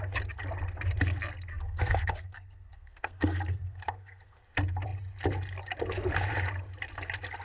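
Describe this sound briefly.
Water slapping and splashing against the nose of a stand-up paddleboard, heard close up through the board-mounted action camera, with paddle strokes and a steady low rumble underneath.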